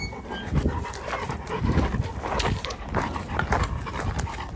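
Cane Corso panting as it walks, with footsteps crunching on gravel and rock. It opens with a short, high squeal lasting under a second, the loudest sound here.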